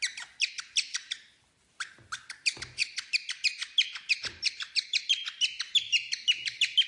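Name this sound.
cockatiel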